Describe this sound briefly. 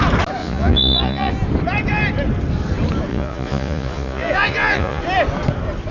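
Scattered shouts and calls of voices across a football pitch, over a steady low wind rumble on the microphone.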